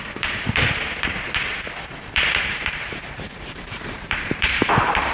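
Chalk writing on a chalkboard: a run of sharp, irregular taps as each stroke lands, with faint scratching between them.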